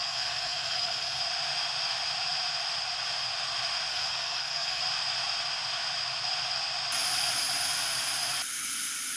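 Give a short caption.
Steady wind rush and road noise from a moving motorcycle, heard through a camera microphone riding on the bike, with a low engine hum beneath the hiss.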